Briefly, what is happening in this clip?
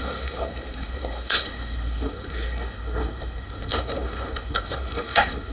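Hand work on car wiring: scattered sharp clicks and taps from handling wires and insulated crimp connectors and a crimping tool.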